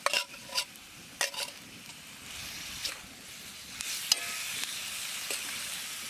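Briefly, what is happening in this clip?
Food sizzling and frying in a pot while being stirred.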